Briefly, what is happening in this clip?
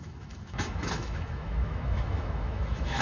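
Black metal plant stand being handled and tilted upright by hand, its frame creaking, with a few sharp metal clacks.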